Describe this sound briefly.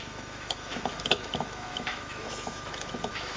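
Light, irregular clicks and taps from a small handmade kinetic object of wood and wire, with a rubber-band-driven wooden wheel, as it moves and is handled.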